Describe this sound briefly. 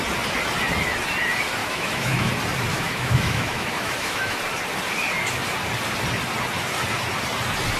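Heavy rain pouring down steadily.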